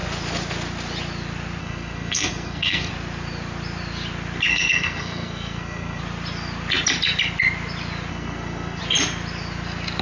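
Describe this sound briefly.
Bald eagle calling.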